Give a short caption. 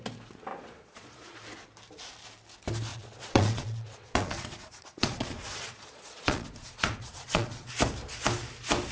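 Water dribbling and splashing in a drain pipe.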